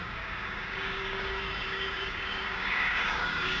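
Steady rumble of distant engine noise, swelling slightly about three seconds in.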